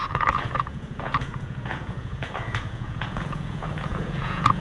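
Footsteps on a tiled floor: irregular light clicks and scuffs, with a couple of short squeaks, over a steady low rumble.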